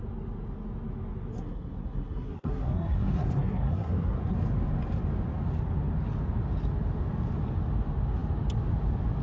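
Steady road noise and engine rumble heard inside a moving car. About two and a half seconds in, the sound cuts out for an instant and comes back louder.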